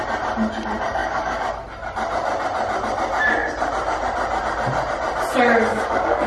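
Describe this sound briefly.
Spirit box sweeping radio frequencies: a steady stream of static broken by garbled snatches of voice.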